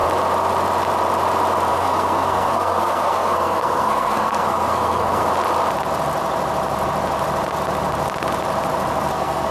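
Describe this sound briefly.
Cessna 182 Skylane's single piston engine and propeller running steadily, heard inside the cabin on final approach and touchdown.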